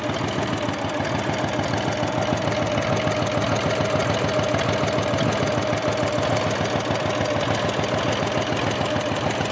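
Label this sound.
motorcycle engine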